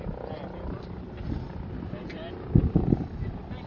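Low steady hum of a motor tender's engine, with wind buffeting the microphone, loudest about three seconds in, and faint distant voices calling across the water.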